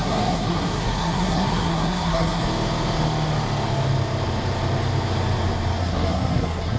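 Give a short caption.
Polaris RZR 900S side-by-side's parallel-twin engine running under way on a dirt trail, heard from inside the open cab with tyre and wind noise.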